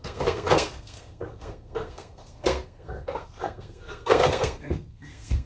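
Scattered light knocks and rustles of handling, a few short bursts spread irregularly, with no clipper or trimmer motor running.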